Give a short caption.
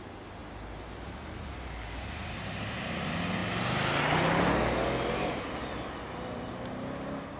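Audi estate car accelerating past.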